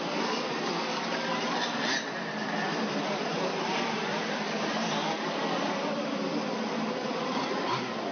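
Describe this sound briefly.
Many large-scale RC cars' small two-stroke petrol engines running together as a continuous loud drone, with voices mixed in.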